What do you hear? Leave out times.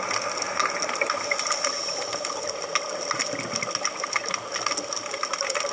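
Underwater ambience: a steady crackle of fine clicks over a faint hum.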